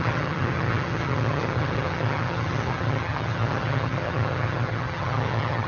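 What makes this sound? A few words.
aircraft tug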